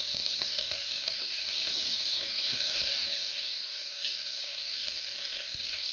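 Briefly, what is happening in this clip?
Tempering in hot oil in a pressure cooker: mustard seeds crackling and popping, with many quick sharp pops over a light sizzle.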